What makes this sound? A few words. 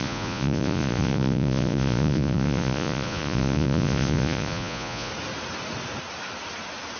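thunderstorm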